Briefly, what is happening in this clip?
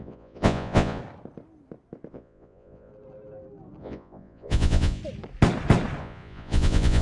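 Gunfire.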